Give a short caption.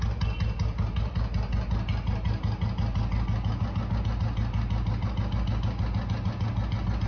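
2003 Royal Enfield Bullet's single-cylinder four-stroke engine idling through its exhaust, with a slow, even thump.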